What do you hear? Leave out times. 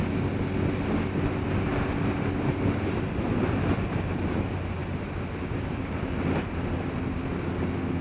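Motorcycle engine running at a steady cruise under heavy wind rush on the bike-mounted microphone.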